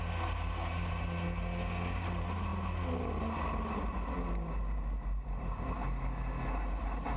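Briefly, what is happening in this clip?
Open-cockpit race car's engine heard from the driver's seat while racing.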